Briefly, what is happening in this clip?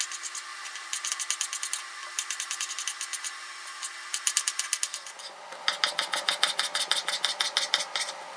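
Kitchen knife slicing boiled bamboo shoots into strips on a wooden cutting board: faint, rapid taps and scrapes of the blade through the shoot onto the board, in short runs with brief pauses.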